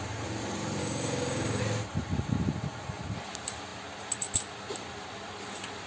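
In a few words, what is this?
hand tools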